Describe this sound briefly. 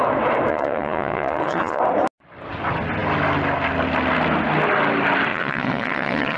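Fighter jet's engine noise.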